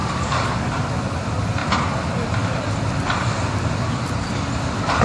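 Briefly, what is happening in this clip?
Steady low rumble of the crawler crane's diesel engine, with a few short knocks as the wrecking ball strikes the brick wall.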